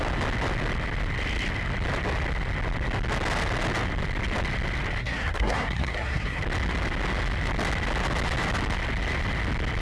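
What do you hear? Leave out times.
Onboard sound of a BMW G 650 GS Sertao's single-cylinder engine running steadily at road speed, mixed with wind rushing over the microphone, with a steady high whine over it.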